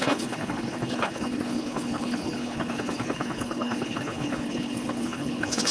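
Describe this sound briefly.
Steady electric hum holding a low pitch.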